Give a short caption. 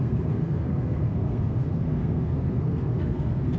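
Steady low rumble of cabin noise inside a Boeing 777-300ER airliner, holding an even level throughout.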